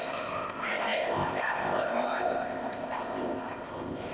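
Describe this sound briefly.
Basketball bouncing on a hardwood gym floor as a free throw is set up, with voices calling out across the echoing gymnasium.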